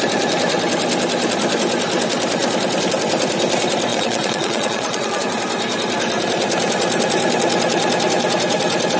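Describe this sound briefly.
Usha 450E computerized embroidery machine stitching a satin-stitch paisley design, with a fast, steady needle chatter and motor hum.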